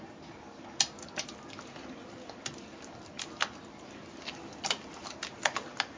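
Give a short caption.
Silicone spatula stirring a wet batter of grated cassava, grated coconut and condensed milk in a glass bowl: irregular wet squelches and clicks, coming in clusters of quicker strokes.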